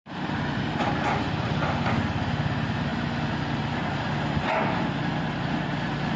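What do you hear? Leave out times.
CAT 320C tracked hydraulic excavator's diesel engine running steadily while digging.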